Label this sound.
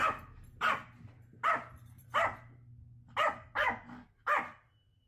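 dog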